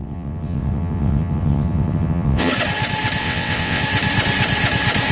Soundscapes > Urban
Field Recording of a small Honda Engine trying to start.
Engine, Engine-starting, Field-recording, Small-engine